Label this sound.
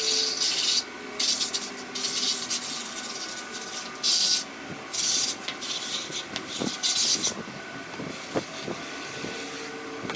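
hose spray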